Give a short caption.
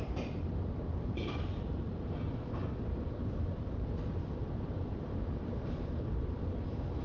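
Steady low roar of commercial kitchen equipment, with a few sharp clinks of metal utensils and dishes scattered through it.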